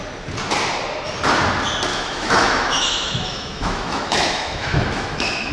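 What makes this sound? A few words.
squash ball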